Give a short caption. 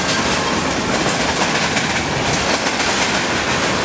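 Diesel freight locomotive air horn sounding for a grade crossing.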